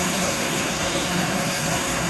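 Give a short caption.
Spindle of a Mazak Integrex 300-IIIS CNC lathe running at high speed, around 5,000 rpm, giving a steady whine.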